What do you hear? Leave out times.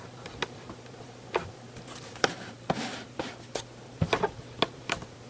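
Scattered small clicks and taps of hands handling a steel ruler, chalk and leather on a workbench, with a soft scratchy sound or two, over a faint steady hum.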